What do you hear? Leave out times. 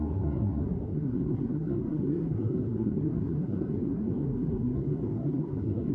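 Steady cabin roar of a Boeing 737-800 airliner in descent, heard from a seat over the wing: engine noise and airflow, mostly a deep rumble.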